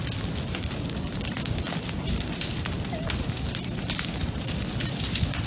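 Bonfire of green brush and a couch burning, crackling and popping sharply several times a second over a steady low rumble.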